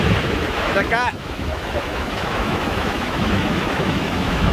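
Heavy rain and strong wind, a steady loud rushing hiss with gusts buffeting the microphone. A brief high squeak sounds about a second in.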